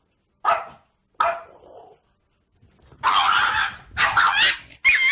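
Small dog barking: three short barks about a second apart, then, after a pause, a run of longer, louder barks in the second half.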